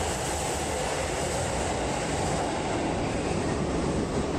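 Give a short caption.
Keikyu electric train pulling out of an underground station: a rising whine from its traction motors climbs in pitch as it accelerates, over the rumble of wheels on the rails.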